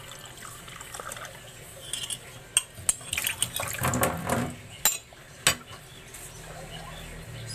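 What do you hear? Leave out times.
Dishes being washed by hand: a metal spoon and a mug knocking and clinking against other dishware as they are scrubbed with a sponge, with water in the background.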